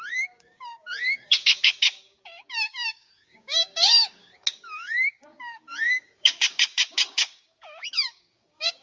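Indian ringneck parakeet calling and chattering: a run of short, high-pitched whistled notes that glide up and down, broken by two quick clusters of harsh, rapid squawky notes, about one and a half seconds in and again past the middle.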